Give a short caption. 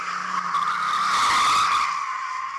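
Rear tyres of a Mercedes W211 E270 CDI squealing without a break as the car drifts, with its five-cylinder turbodiesel engine running beneath.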